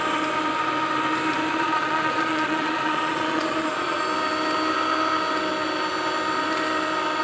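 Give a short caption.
Ron Popeil electric pasta maker's motor running steadily as it mixes and extrudes dough into pasta tubes, a continuous whine with several steady tones.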